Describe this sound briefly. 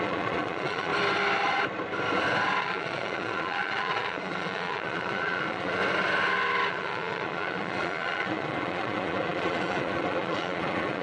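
Wood lathe running steadily, with a tool or abrasive rubbing against the spinning wooden spindle.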